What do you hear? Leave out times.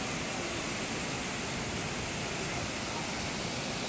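Waterfall plunging into a rocky pool: a loud, steady rush of falling water.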